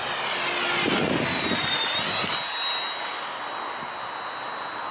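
A 70 mm electric ducted fan in a radio-controlled Hawk jet model on a 6S battery, whining high as it flies past. The whine grows louder, drops in pitch about two seconds in as the jet passes, then fades.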